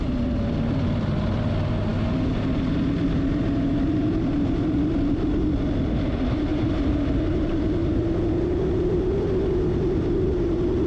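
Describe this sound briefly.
Honda parallel-twin motorcycle engine running on the road.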